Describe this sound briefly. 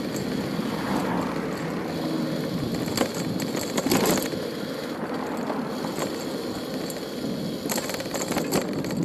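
Bicycle riding on a city street: a steady rumble of tyres on the road and passing traffic.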